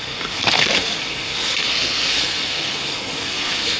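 Metal hand tools clinking against steel: a quick cluster of sharp clinks a little over half a second in, and a lighter one near two seconds, over a steady hiss. The tools are a homemade tap held in locking pliers.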